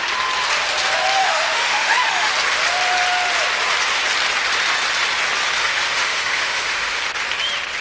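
Large theatre audience applauding steadily, with a few voices calling out over the clapping a second or two in; the applause starts to die down near the end.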